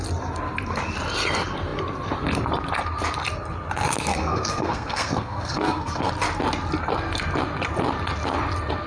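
Loud, crisp crunching bites and chewing of a raw carrot, close on a clip-on microphone, the crunches coming thick and fast from about two and a half seconds in.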